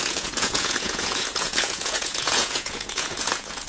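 Thin clear plastic bag crinkling as hands pull a keychain out of it, a dense run of short, irregular crackles.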